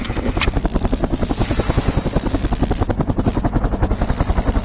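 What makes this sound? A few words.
motorcycle engine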